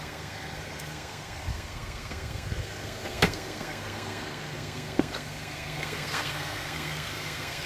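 Hand tools being handled at a tool table: a sharp clink about three and a half seconds in and a smaller one near five seconds, over a steady low hum.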